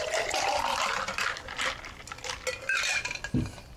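A cocktail poured from a metal cocktail shaker into a tall glass over ice: splashing liquid and clinking ice, the pour rising in pitch as the glass fills. Near the end there is a knock as the shaker is set down on the table.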